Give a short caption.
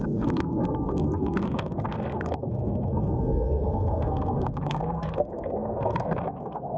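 Underwater churning of air bubbles rising from bubbler holes in a wave-park river, heard through a submerged camera: a steady, muffled low rushing with scattered small pops and crackles.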